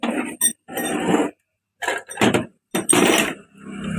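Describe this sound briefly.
Hammer tapping metal on a tractor's hydraulic lift-lever shaft to seat its lock.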